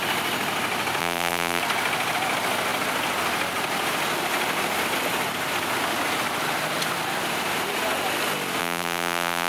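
Floodwater rushing across a road: a steady, even rush of fast-moving water.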